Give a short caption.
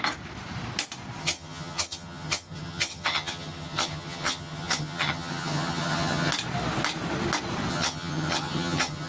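Hand hammer striking red-hot rebar on an anvil.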